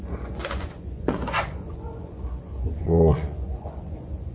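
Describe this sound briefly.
Small parts being handled on a workbench: irregular clicks and rattles of LEDs and small metal hardware in clear plastic tubs, with the tubs and lid knocked and set down.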